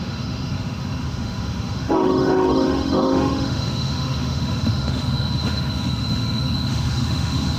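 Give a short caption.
Multi-tone air horn of an approaching BNSF diesel freight locomotive sounding four blasts, the third shorter than the others.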